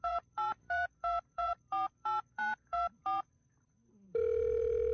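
Telephone keypad tones: ten short two-note beeps, about three a second, like a number being dialled, then a steady call tone starting about four seconds in.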